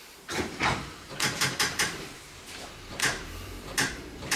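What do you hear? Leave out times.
Bakerloo line 1972 Mk2 Stock tube train at a platform.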